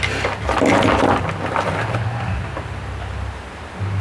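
Two sharp clacks about a second in amid light plastic-bag rustling, from handling a utility knife and a freshly cut-open plastic bag. A faint low hum follows.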